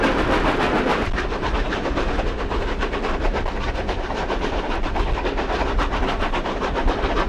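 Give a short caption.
Two steam locomotives, a NSW 30 class and a 36 class, working a train up a steep grade, their exhaust chuffing over the clatter of the carriage wheels on the rails, heard from a window of the train.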